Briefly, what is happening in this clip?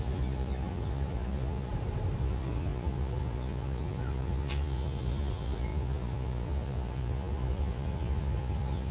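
Steady insect chirring in one high, even tone over a constant low rumble.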